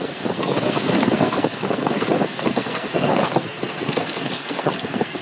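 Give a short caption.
Hand cleaning of rusty water-pump parts: rubbing, scraping and frequent small clicks of a tool on metal, over a steady, uneven rushing noise.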